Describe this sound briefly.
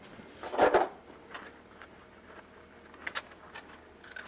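Small metal parts clinking and knocking against a steel bench vise as they are handled and set in its jaws.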